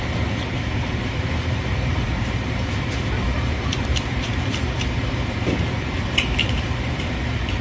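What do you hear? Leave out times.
Steady low mechanical hum.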